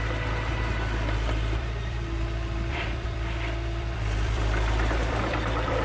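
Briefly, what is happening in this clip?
Heavy construction machine's diesel engine running steadily.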